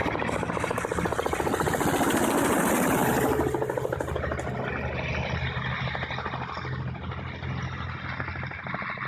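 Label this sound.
armored vehicle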